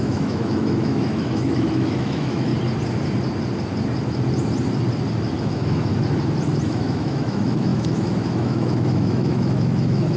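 Insects trilling in a steady, evenly pulsing high chorus over a low steady rush of wind, with a few short bird chirps.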